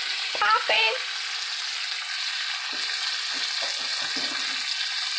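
T-bone steaks sizzling steadily as they fry in hot melted butter in a large pan.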